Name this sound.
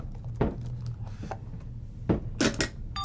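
toy robot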